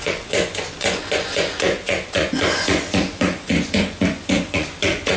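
Pancake batter being beaten by hand in a mixing bowl, the utensil knocking against the bowl in a steady rhythm of about four strokes a second while the lumps are beaten out.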